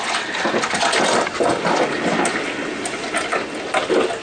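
Buttermilk pouring in a thin stream off fresh-churned butter into a ceramic bowl, splashing steadily, with a few light knocks of the container and a sharper one near the end.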